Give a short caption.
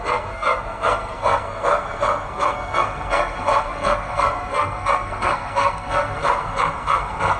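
Sound-fitted OO gauge model steam locomotive chuffing through its small speaker, a regular beat that comes quicker as the train picks up pace.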